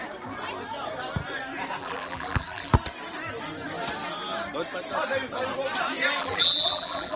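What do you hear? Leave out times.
Players and onlookers at an amateur football match shouting and chattering, with a few sharp thuds of the ball being kicked.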